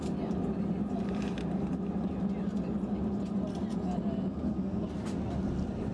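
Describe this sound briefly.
Steady low rumble of an Airbus A320's jet engines heard from inside the cabin at a window seat, with the plane on the ground.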